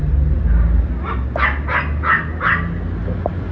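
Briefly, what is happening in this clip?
A dog barking in short runs of quick barks.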